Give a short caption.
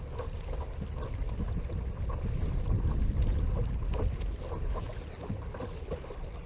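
Kayak under way on an electric trolling motor: wind rumbling on the microphone over water rushing along the hull, with a faint steady motor hum.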